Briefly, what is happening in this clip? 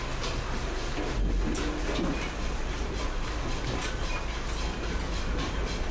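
Cotton power looms running in a mill weaving shed.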